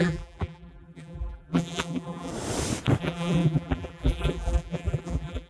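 Handling noise from a phone recording up close: fabric rustling against the microphone and several sharp knocks and clicks, the loudest about three and a half seconds in.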